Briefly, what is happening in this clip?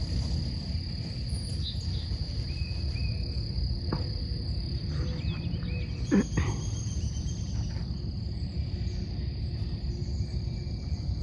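Outdoor summer ambience: a steady, high-pitched drone of insects such as crickets over a low rumbling background noise.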